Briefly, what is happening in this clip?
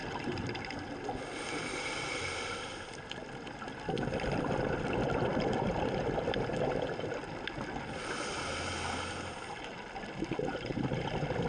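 Scuba diver breathing through a regulator underwater: a short hissing inhale.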